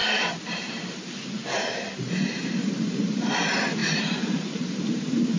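A person breathing hard: three gasping breaths, the first the loudest, over a low steady rumble.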